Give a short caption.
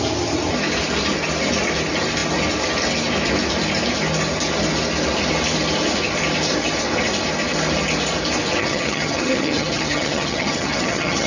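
Water running from a bathroom tap into a plastic basin: a steady rushing splash as the basin fills.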